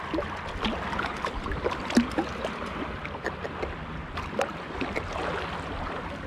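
Shallow saltwater lapping around the feet at the shoreline, with scattered small splashes and ticks throughout.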